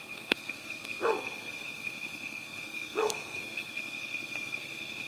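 Night insects keep up a steady high-pitched drone. Three short barks from a distant dog come at the start, about a second in, and about three seconds in, with a single sharp click just under half a second in.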